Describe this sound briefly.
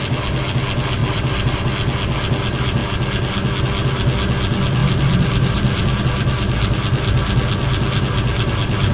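Wobbling ceiling fan running steadily, with a fast, even rattle over a low hum: noise from the fan being out of balance.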